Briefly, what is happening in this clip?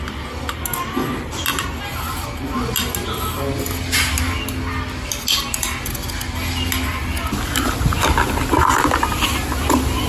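Light clicks and clinks of ice cubes against a clear plastic cup while iced coffee is made.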